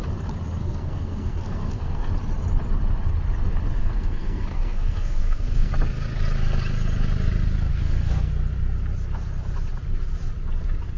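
A car driving: a steady low rumble of engine and tyres, with a deeper engine hum that swells about halfway through and eases off a few seconds later.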